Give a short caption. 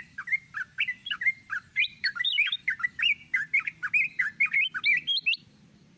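Bird-lure recording of yellow-vented bulbuls (trucukan) mixed with kutilang emas.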